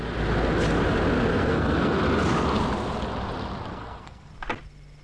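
Hindustan Ambassador car driving past on a wet road, its engine and tyre noise swelling and fading away over about four seconds. A short sharp sound follows about four and a half seconds in.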